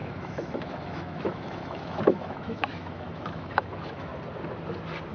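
Water and wind noise on a small paddled boat, with a low steady hum and a few irregular knocks, the loudest about halfway through.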